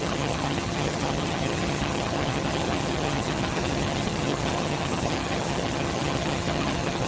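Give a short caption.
Stream water pouring steadily over a rock ledge in a small cascade and churning into a pool between boulders, a loud, even rush without a break.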